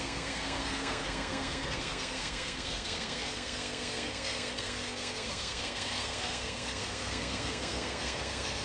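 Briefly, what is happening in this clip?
Car-wash foam lance spraying foam onto a motorcycle with a steady hiss, over a faint steady hum.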